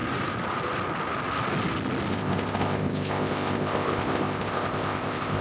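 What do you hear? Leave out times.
Strong wind buffeting a phone microphone: a loud, steady rush over small waves washing onto the beach, with a thin steady high tone underneath.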